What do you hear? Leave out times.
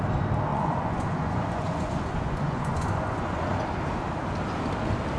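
Sacramento RT light rail train on the move.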